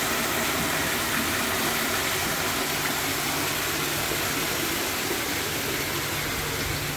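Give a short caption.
Artificial rock-grotto waterfall, a curtain of many thin streams falling into a shallow pond, making a steady splashing hiss.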